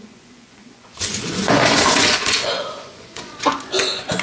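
Plastic Lego Technic buggy and its loose parts clattering onto a hard wooden tabletop as small pieces scatter: a burst of sharp clicks and rattles starting about a second in and dying away over the next two seconds.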